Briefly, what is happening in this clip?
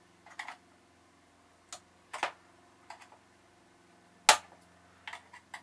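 Screwdriver tip working small metal retaining clips on the vacuum-pipe fastener of a Classic Mini SPi plastic air filter housing: irregular sharp clicks and taps.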